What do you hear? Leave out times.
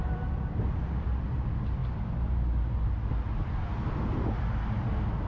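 Road traffic passing on a busy city avenue.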